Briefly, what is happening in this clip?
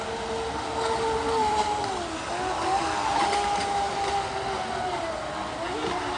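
Radio-controlled speedboats running fast across a pool: a motor whine that rises and falls in pitch with the throttle, over the hiss of their spray.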